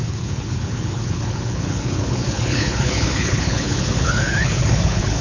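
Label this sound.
wind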